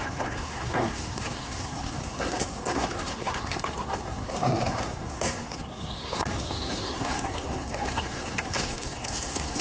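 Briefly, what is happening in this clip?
Water trickling and splashing as a car's painted fender is washed with a soaked sponge, with many small drips and splashes scattered through.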